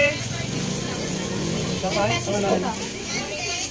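Open-air market ambience: several voices talking and calling at once, a high-pitched voice loudest right at the start, over the low steady running of an engine.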